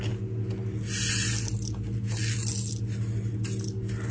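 A brief soft hissing rattle about half a second in, from small resin diamond-painting drills being poured out of a container, with a few faint clicks over a steady low electrical hum.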